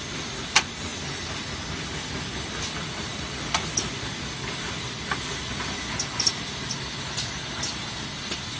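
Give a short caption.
Automated car mirror assembly line running: a steady low machinery hum with sharp clicks and knocks from the station's grippers and fixtures, scattered irregularly.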